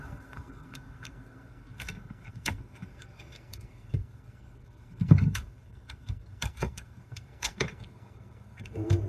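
Scattered small clicks and knocks of hands handling the spark plug cap and ignition lead on a model gasoline engine, with one duller knock about five seconds in. The engine is not running.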